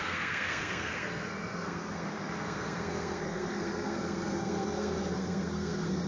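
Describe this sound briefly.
An engine running steadily, heard as a low hum.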